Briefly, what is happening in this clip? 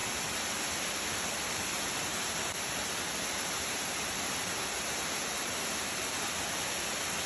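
Small waterfall cascading down a series of rock steps: a steady, even rush of falling water.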